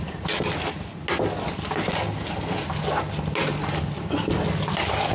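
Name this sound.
spatula stirring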